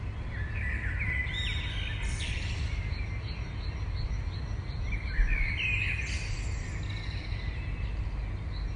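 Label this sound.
songbird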